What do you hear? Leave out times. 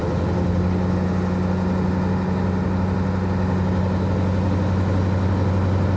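Railpower genset locomotive's diesel engines running steadily with a deep hum.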